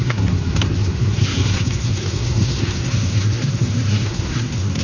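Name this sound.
frying meat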